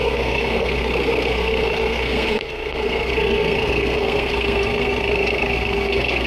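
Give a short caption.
J79 turbojet compressor turning slowly in the intake, a steady mechanical whir and hum with a light rattle from the loosely held compressor blades starting to shift in their wheels.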